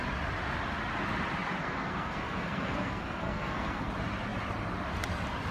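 Steady road traffic noise outdoors, an even, continuous hiss with no single vehicle or event standing out.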